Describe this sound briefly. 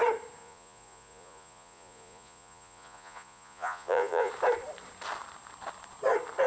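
Dog barking in short, sharp calls.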